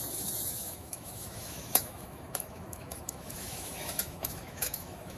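Small wood fire crackling, with one sharp pop about two seconds in and lighter clicks over the following few seconds.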